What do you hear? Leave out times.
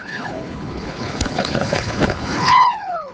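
A person's shrill, high-pitched laughter in short bursts.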